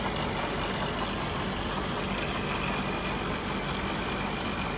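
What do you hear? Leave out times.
An engine idling steadily.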